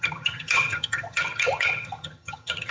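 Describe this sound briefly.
Metal spoon stirring a liquid egg-and-milk mixture in a glass baking dish, clinking against the glass in irregular light taps with a brief ring.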